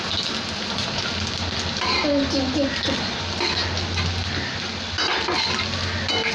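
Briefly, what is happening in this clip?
Vegetable fritters (bora of cabbage, spinach, coriander leaves and pumpkin flowers in batter) deep-frying in hot oil in a kadai, sizzling steadily.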